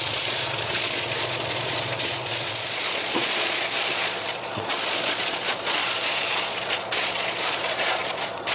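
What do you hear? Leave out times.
Aluminium foil crinkling and rustling in continuous crackles as it is folded and pressed around a marinated leg of lamb.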